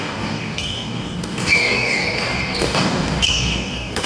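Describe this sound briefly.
Badminton doubles rally on a wooden court.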